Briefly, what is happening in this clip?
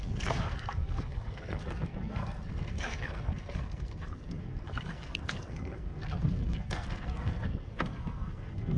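Kayak paddling on choppy open water: the paddle blades dip and splash in an irregular rhythm and water slaps against the hull, under heavy wind rumbling on the microphone.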